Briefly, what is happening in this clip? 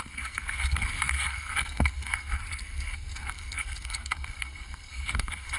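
Skis hissing and scraping through powder snow during turns, with a low steady rumble of wind on the microphone.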